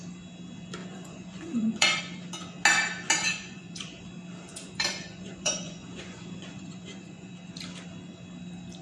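Metal spoon and fork scraping and clinking against a ceramic plate while scooping up rice: a few rattling scrapes about one and a half to three and a half seconds in, then two single clinks.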